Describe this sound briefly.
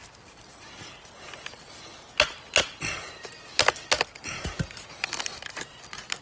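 Wooden mallet striking the spine of a 1075 carbon-steel bushcraft knife, driving it through a small log on a chopping block to split it. Sharp knocks in groups.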